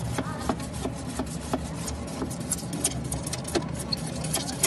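Irregular sharp clicks and crackles of plastic as old adhesive is picked and peeled from the edge of a car headlight lens, a few a second. Under them runs a steady low engine hum.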